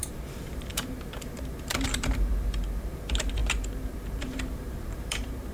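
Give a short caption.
Typing on a computer keyboard.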